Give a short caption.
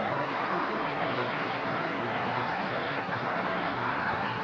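Diesel locomotive running steadily as it comes out of a tunnel: a low engine drone under a broad rushing noise.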